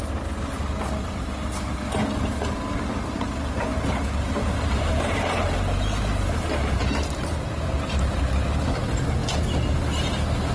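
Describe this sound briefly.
Heavy diesel construction machinery running steadily, with a deep engine rumble and a few sharp knocks now and then.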